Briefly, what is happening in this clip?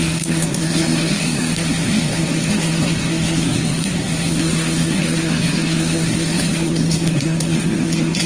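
Steady low electrical hum from bench equipment, with scattered light clicks and scrapes of small repair tools on a phone.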